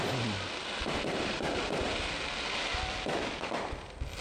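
Aerial fireworks shells bursting overhead: a continuous crackle from the burning stars, with several sharp bangs scattered through it.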